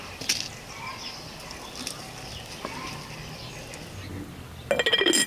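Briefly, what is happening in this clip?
Tea being brewed in a porcelain teapot: light clinks of a spoon against the pot and hot water pouring into it from a samovar.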